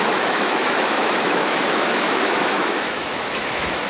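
Stream water rushing steadily over rocks, easing a little about three seconds in.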